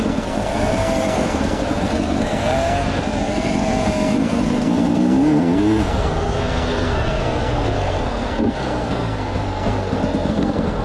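Dirt bike engines running while riding a trail. The pitch rises and falls with the throttle, and one engine revs up sharply about five and a half seconds in.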